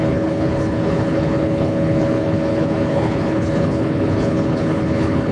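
Jet airliner's engines and airflow heard inside the cabin during the climb after take-off: a steady rushing noise with a constant hum of several tones.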